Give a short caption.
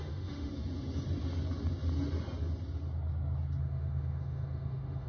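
Rumble of a double-stack container train rolling past.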